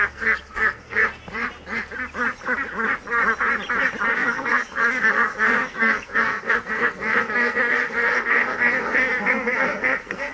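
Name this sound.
ducks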